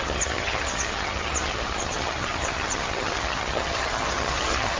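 Steady rushing noise of running water, with short high bird chirps scattered through the first four seconds.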